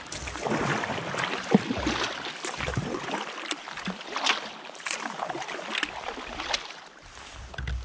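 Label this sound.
kayak paddle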